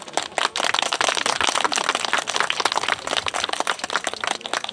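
Small crowd clapping, a quick, irregular patter of many hands that swells about a second in and then thins out.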